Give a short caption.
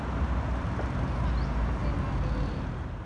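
Street traffic noise.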